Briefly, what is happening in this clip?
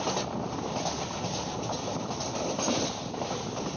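Running noise of a moving passenger train's LHB coaches: a steady rumble with the clatter of wheels over the rails.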